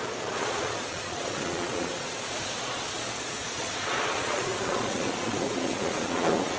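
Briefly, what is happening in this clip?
Pressure washer spraying water against a vehicle's windows and bodywork: a steady, even hiss of high-pressure spray.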